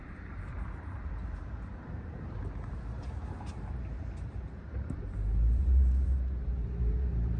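Low, steady rumble of street traffic, swelling about five seconds in as a vehicle passes close by, then easing off.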